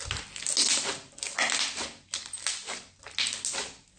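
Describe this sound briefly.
Crunchy purple slime with small beads mixed in, stretched, folded and squeezed by hand, crackling and popping in irregular bursts.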